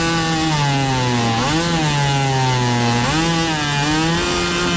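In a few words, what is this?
two-stroke engine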